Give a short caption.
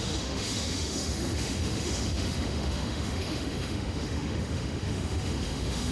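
Two freight trains rolling past on adjacent tracks: a steady rumble of wheels on rail, with high-pitched wheel squeal coming and going several times.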